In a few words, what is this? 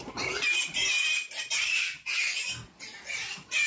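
piglet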